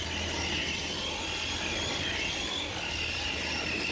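Electric RC cars' motors whining at speed, the high pitch wavering up and down with the throttle, over the rush of tyres tearing through dry leaves and dirt.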